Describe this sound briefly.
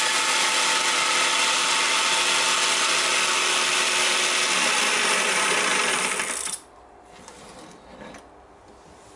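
Bosch jigsaw with a PMMA blade running steadily at speed setting 5, cutting through a plastic sheet.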